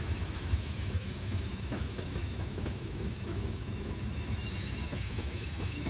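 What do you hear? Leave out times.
Loaded woodchip hopper cars of a Norfolk Southern freight train rolling past on curving track as the train climbs a grade: a steady low rumble of steel wheels on rail.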